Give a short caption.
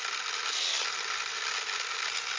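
Battery-powered Plarail toy train running, its small motor giving a steady whine with plastic rattling on the track.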